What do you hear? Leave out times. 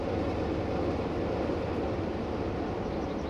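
CFR 060-DA (ST43) diesel locomotive's Sulzer engine starting up: a quieter steady machine hum.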